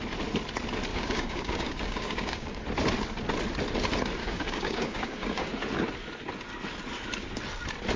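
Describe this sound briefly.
Enduro mountain bike riding down a rough trail: tyres rolling over dirt and rock, with many quick knocks and rattles from the bike over bumps, and wind rumbling on the microphone.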